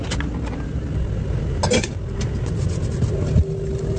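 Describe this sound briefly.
A low, steady background rumble with scattered sharp clicks of handling.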